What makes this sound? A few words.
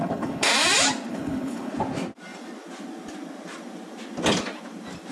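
door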